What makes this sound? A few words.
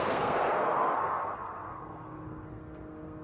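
pistol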